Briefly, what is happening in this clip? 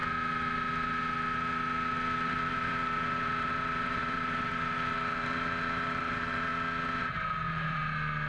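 A vehicle engine running steadily.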